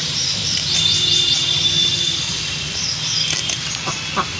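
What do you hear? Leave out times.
Birds chirping, with a few sharp clicks scattered through as a fish is scaled and cut against a boti's curved iron blade.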